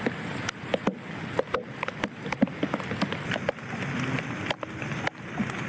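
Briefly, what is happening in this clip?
Heavy rain falling steadily, with many irregular sharp drop taps on nearby plastic rain gear or tarp over a continuous rain hiss.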